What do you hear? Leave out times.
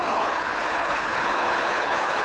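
Off-road 4x4's engine revving hard under load as it ploughs through deep snow.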